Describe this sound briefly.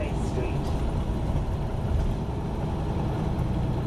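Bus engine running, heard from inside the moving bus: a low drone that strengthens and eases as the bus accelerates and slows, with scattered short rattles from the cabin.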